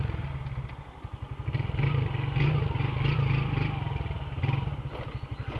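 Motorcycle engine running as the bike rolls to a stop, then idling with a steady, even pulse from about a second in, with a few light clatters over it.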